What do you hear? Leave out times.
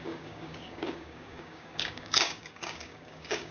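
Crunchy food being chewed close to the microphone.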